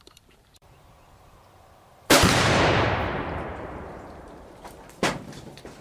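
An AR-15 shot setting off a pound of Tannerite packed in a pumpkin: one sudden explosion about two and a half seconds in, its rumble dying away over about two seconds. A second, shorter crack follows about three seconds later.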